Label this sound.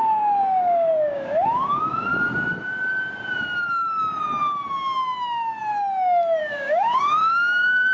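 siren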